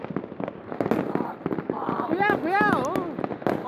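Many firecrackers popping in quick, irregular succession, with people's voices rising over them about two seconds in.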